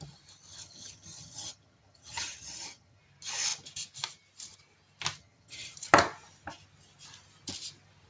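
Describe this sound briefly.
Scissors snipping through printed paper.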